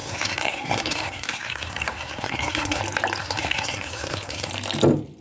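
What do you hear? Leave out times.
Tap water running while lemons are washed by hand in a sink.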